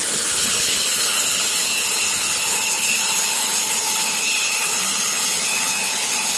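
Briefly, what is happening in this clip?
AiResearch Garrett GTP70-9 turboshaft engine running with a steady high turbine whine.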